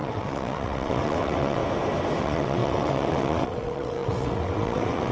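Engine of a site loading machine running steadily. A brief steady whine comes in about three and a half seconds in.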